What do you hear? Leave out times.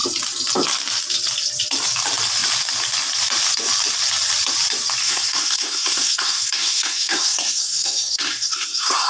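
Small chopped pieces sizzling in hot oil in a steel wok, with a metal spatula clicking and scraping against the pan as they are stirred.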